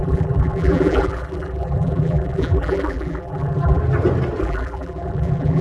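IFB TL-SBRS 8 kg top-load washing machine agitating during its rinse cycle: the pulsator drives the clothes and water back and forth in even swells about every second and a half, each swell a low motor rumble with water churning and sloshing.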